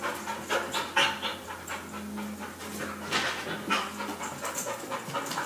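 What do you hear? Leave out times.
A dog panting in quick, repeated breaths while left alone, typical of the stress of separation anxiety.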